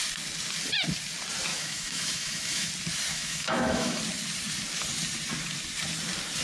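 Beaver steaks sizzling on a hot gas grill, a steady hiss, with steel tongs clicking against the meat and grate; the loudest is a sharp ringing clank about three and a half seconds in.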